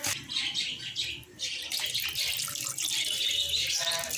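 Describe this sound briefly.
Wet squelching and splashing as raw mutton pieces are mixed by hand with onions, spices and liquid in a steel vessel.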